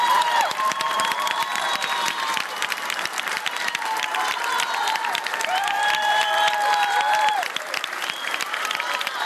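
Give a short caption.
Audience applauding in a school auditorium, a dense steady clapping with scattered shouted calls and whoops over it.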